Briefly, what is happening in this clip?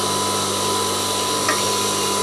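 Industrial sewing machine's motor running with a steady hum while the fabric is fed under the presser foot.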